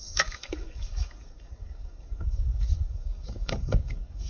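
Several sharp clicks and knocks from fishing gear being handled in a small boat, over a low, uneven rumble.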